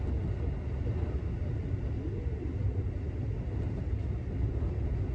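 Kotoden Kotohira Line electric train running, a steady low rumble heard from inside the carriage.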